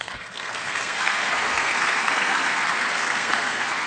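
Large audience applauding, rising within the first second and then holding steady.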